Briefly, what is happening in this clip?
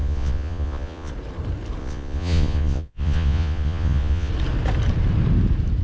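Wind buffeting the microphone over the steady rumble of a gravel bike rolling on a rough track, with scattered light clicks.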